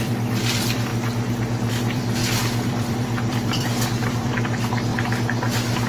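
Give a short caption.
Pot of pork soup simmering on the stove: soft bubbling and small pops over a steady low hum.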